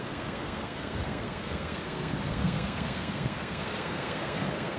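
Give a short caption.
Rain falling steadily on wet concrete pavement, with low rumbles swelling and fading over it.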